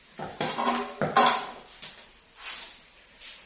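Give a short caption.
Cooking pots and utensils being handled, clanking.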